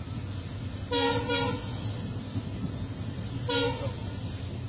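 Steady low rumble of a moving train, heard inside a passenger coach. A horn toots twice in quick succession about a second in and once more near four seconds.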